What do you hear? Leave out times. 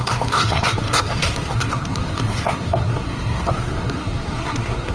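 Plastic extension-cord lock clamp clicking and rattling as hands fit it over joined plugs and snap it shut.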